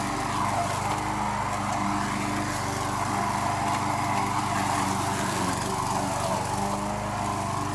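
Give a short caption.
Troy-Bilt push lawn mower's small engine running at a steady speed while the mower cuts grass, heard up close from the handle.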